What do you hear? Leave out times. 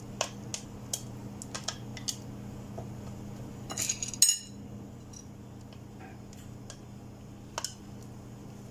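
Light, scattered clicks and clinks of chocolate chips being picked off a ceramic plate and set onto batter in a metal muffin pan, with a few louder clusters of clinks, over a faint steady low hum.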